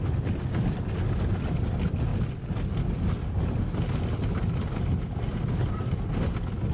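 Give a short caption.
Loud, steady low rumble of a small, low car driving over a rough road, heard inside the cabin as the body shakes, with scattered light knocks.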